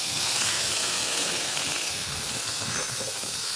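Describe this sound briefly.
Vegetables sizzling in olive oil in a hot frying pan, a steady hiss as the zucchini joins the par-boiled carrots, green beans, onion and garlic.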